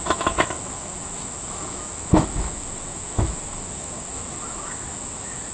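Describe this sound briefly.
Scattered sharp metal knocks and clunks as a stripped outboard engine block is tipped onto its side on a workbench and a piston is slid out of its bore.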